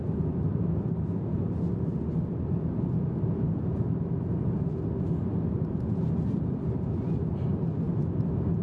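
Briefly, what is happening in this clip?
Steady cabin noise of an Airbus A350-900 in cruise flight, heard from an economy seat: an even, constant rumble of engines and rushing air.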